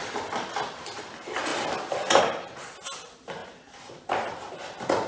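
Plastic Scalextric slot-car track sections being handled and fitted onto a support box: a few separate sharp plastic knocks with faint scraping between them.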